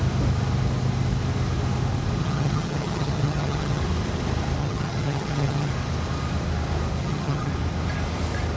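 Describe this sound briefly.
A freight train passing close by. A GE ES44DC diesel locomotive goes past first, and its low engine rumble carries on and slowly fades as a long string of autorack cars rolls by with steady wheel-on-rail noise.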